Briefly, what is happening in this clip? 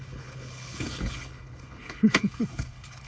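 Keys jangling and the caravan door's lock and handle clicking as it is opened, after a short rustle of the awning's fabric.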